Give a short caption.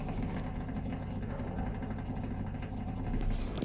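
Front-loading washing machine running its drain pump with a steady low hum.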